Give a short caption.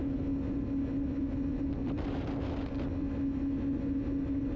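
Jet ski engine running as the craft cruises over the water, a loud, steady drone that holds one pitch.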